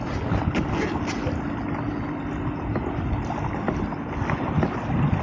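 Water washing along the hull of a Hobie pedal kayak under way on calm water, with wind on the microphone and a few light clicks.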